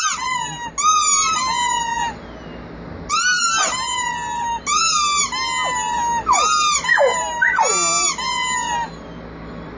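Rubber squeaky toy squeezed over and over in bursts, each squeak a quick rise and fall in pitch, with short pauses between bursts. About two-thirds of the way through, longer falling glides underneath sound like a puppy howling along.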